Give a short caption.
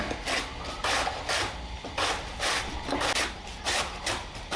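A two-handled blade slicing through a fresh banana stem into thin discs.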